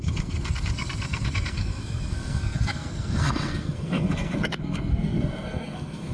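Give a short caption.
Overhead fishing reel letting out line as the bait sinks.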